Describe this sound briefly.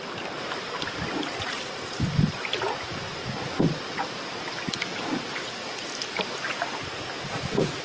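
Canoe being paddled on calm water: small splashes and drips from the paddle, with occasional light knocks, at irregular intervals.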